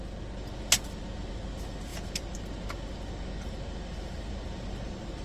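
A car engine idling steadily, a low rumble heard from inside the cabin, with a few small clicks from chewing a fried pickle, the sharpest about half a second in.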